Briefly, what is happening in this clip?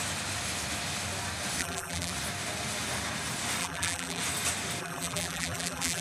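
Freight train of sliding-wall covered wagons and a gas tank wagon rolling past close by: a steady rumble of steel wheels on rail.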